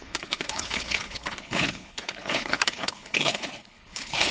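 Paper grocery bags and a wrapped flower bouquet rustling and crinkling as they are handled, with many irregular crackles.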